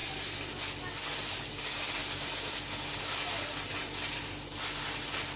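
Irregular soft rustling and crinkling of food wrapping paper handled with gloved hands, over a steady low hum.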